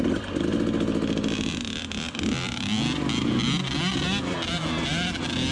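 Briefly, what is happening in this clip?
Dirt bike engines revving up and down as they ride, the nearest being a KTM off-road motorcycle.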